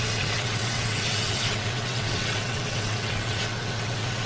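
New York strip steaks sizzling steadily as they brown in butter in a cast iron skillet, over a steady low hum.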